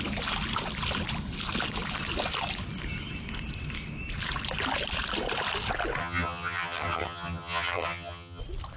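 Water splashing and trickling in a quick, irregular run of small splashes and drips, over a steady low background hum.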